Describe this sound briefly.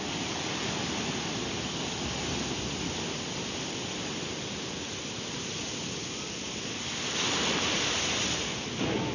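Ocean surf washing over flat rocks at the water's edge.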